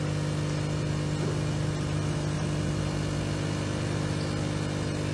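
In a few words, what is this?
mechanical hum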